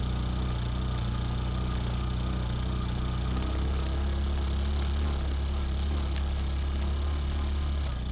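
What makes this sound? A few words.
utility vehicle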